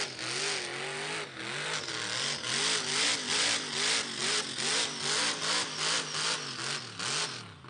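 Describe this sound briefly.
Supercharged V8 in a Suzuki Mighty Boy doing a burnout.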